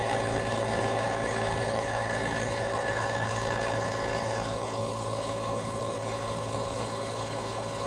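Portable electric air compressor running steadily, its motor and pump building tank pressure for air tools: an even, unchanging mechanical drone.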